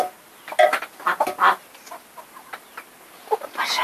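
Hens clucking in short calls, several in the first two seconds and another near the end.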